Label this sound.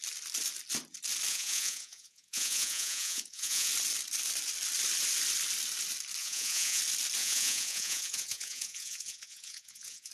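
plastic wrapping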